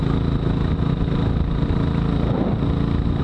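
Royal Enfield Classic 500's single-cylinder four-stroke engine running steadily under way. Its steady note breaks up and turns uneven over the last second or so.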